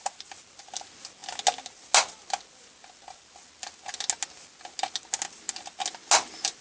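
Small screwdriver turning the screw in the plastic underside of a computer mouse: a run of faint, irregular ticks and scrapes, with two sharp, louder clicks, about two seconds in and about six seconds in.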